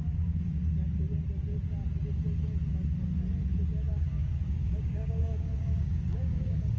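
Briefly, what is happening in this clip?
Production sedan race cars' engines rumbling low and steady in a slow parade, with indistinct voices over the top.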